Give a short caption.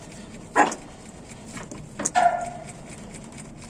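Scattered metal clicks and knocks from a press being worked to crimp a small steel collar onto a 1/8-inch steel cable.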